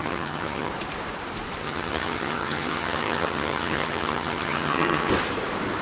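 Small waves washing and splashing over shoreline rocks, with wind on the microphone; a slightly louder wash comes about five seconds in.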